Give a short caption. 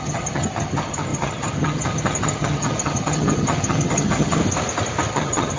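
Tractor engine running steadily while its mounted boom sprayer mists from a row of nozzles, the spray adding a steady hiss.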